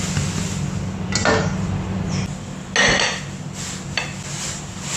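Ceramic rice bowl knocking against a china plate as it is turned upside down onto it: a sharp clink about two and a half seconds in, the loudest sound, with lighter knocks about a second before and after. A steady low hum runs underneath.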